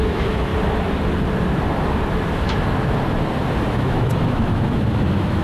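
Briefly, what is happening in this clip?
Boeing 737 airliner's jet engines rumbling as it rolls out on the runway after landing.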